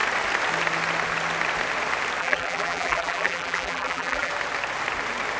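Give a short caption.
Large concert audience applauding, the clapping slowly dying down.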